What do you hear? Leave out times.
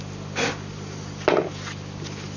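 Knife blade carving a groove into a wooden stick: a few short scraping strokes.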